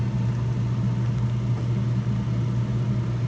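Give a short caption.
Steady low mechanical hum, unchanging throughout, like a motor or fan running.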